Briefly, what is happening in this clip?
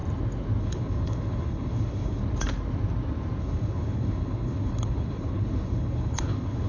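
Occasional sharp small clicks and taps of metal repair tools on an iPhone X logic board as its shield is worked off, over a steady low hum and a faint high tone.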